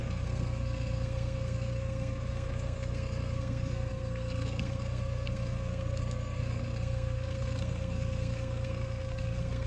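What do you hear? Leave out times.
Boat motor running steadily at trolling speed: a constant whine over a low rumble, unchanging throughout.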